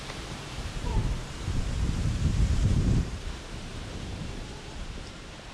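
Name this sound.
scooter, wind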